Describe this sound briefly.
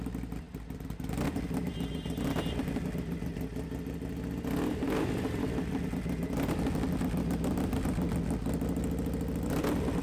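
Harley-Davidson Iron 883's air-cooled V-twin running loudly through a Vance & Hines 2-into-1 aftermarket exhaust, blipped with the throttle several times.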